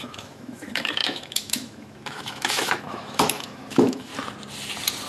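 Master Lock speed dial style padlocks being handled on a tabletop: a scattering of sharp clicks and clacks of the metal shackles and lock bodies, loudest a little past halfway.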